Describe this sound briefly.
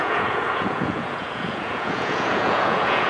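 Airbus A320-232 jet airliner with IAE V2500 turbofans landing: steady jet engine noise on the flare.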